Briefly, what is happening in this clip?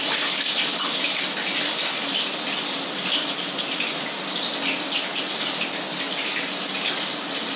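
Patties frying in a pan of hot oil: a steady sizzle with many small crackles and spits, over a low steady hum.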